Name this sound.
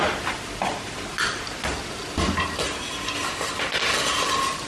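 stand mixer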